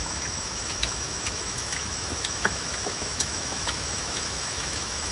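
Forest insects trilling in a steady high-pitched drone, with scattered faint ticks and taps.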